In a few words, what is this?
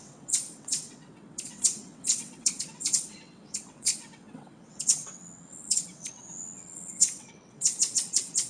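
marmoset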